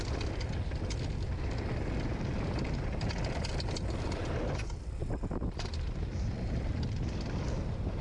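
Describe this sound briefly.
Downhill mountain bike running down a dirt and gravel trail: tyres rolling over the ground with many small rattles and clicks from the bike, under a steady low wind rumble on the microphone.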